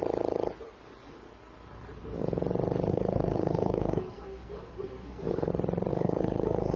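A pet snoring in slow, even breaths: three fluttering snores, each about one and a half to two seconds long, with quieter pauses between.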